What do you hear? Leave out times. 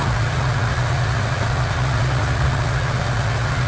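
Steady low hum with a faint hiss beneath it, unchanging throughout: background room tone with no distinct events.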